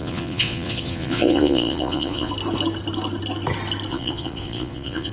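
A thin stream of water from a kitchen faucet runs into a plastic water bottle in a sink, with irregular splashes and drips as a cat's paw bats at the stream.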